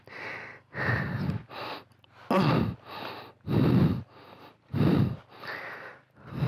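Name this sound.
breathing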